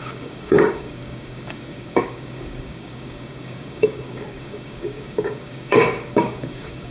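A stainless-steel stand-mixer bowl being handled on a granite counter while soft bread dough is scraped out of it by hand: a handful of separate knocks and clinks, the loudest a pair about five and a half seconds in.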